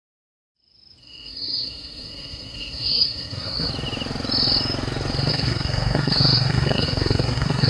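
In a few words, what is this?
motorcycle engine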